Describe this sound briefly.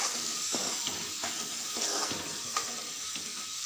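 Broccoli, peas and tomatoes sizzling in a kadai while a metal spatula stirs and scrapes them against the pan.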